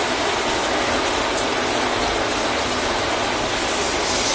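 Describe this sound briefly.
Hand-held shower head spraying a steady stream of water into a shower stall. Hot water is being run through the line to purge air left after the water heater was refilled.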